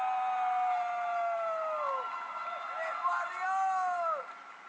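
A voice over a PA system giving two long, drawn-out shouted calls, each held at one pitch and falling off at its end; the second begins about two and a half seconds in.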